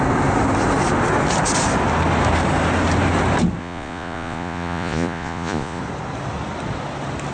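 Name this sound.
car door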